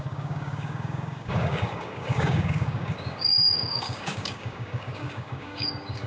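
Small commuter motorcycle engine running as the bike is ridden, its exhaust pulsing rapidly, then getting louder about one and a half seconds in. A few short, high whistling squeaks sound near the middle and again near the end.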